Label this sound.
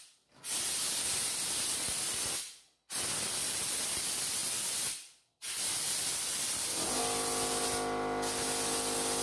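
spray gun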